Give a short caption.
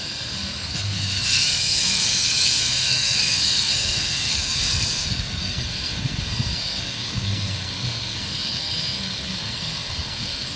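Outdoor ambience.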